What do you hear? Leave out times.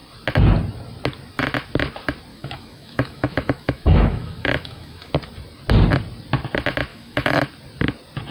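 Plastic clicks, taps and knocks of a Transformers Legacy Blurr action figure being handled, its parts twisted and folded as it is transformed.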